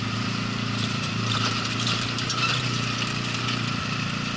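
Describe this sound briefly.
Polaris RZR side-by-side's engine running steadily at low trail speed, heard from inside the open cab, with light rattling and clicking as it crawls over rough ground.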